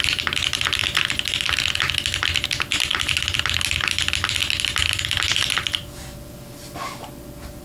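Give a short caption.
Typing on a gasket-mount Matrix 8XV 3.0 mechanical keyboard with lubed Gateron Black Ink V2 linear switches on its stock aluminium plate, no dampening, and GMK Iceberg keycaps.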